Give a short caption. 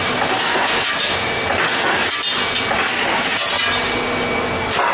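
PUL36 CNC lorry-beam punching line running.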